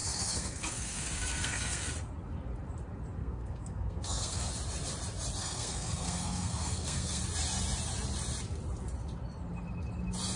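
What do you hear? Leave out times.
Water spraying onto a car's bodywork during a hand wash, a steady hiss in long bursts broken by several short pauses.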